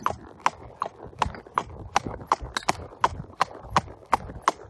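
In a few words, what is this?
horse hooves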